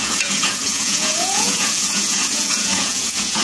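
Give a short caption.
Ginger-garlic paste sizzling in hot oil in a metal pot, with a metal ladle stirring and scraping against the pot.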